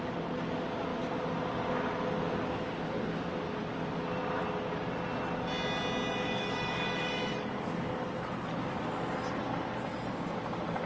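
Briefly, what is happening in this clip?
Steady road traffic with engines running and vehicles passing.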